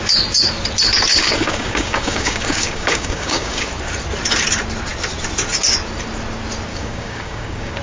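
A steel clock mainspring being scrubbed by hand with an abrasive scrub pad soaked in WD-40: scratchy rubbing with scattered light clicks, and one sharper click near the middle. It grows quieter toward the end.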